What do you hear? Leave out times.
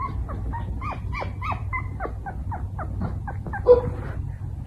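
Newborn Yorkshire terrier puppy whimpering in its sleep.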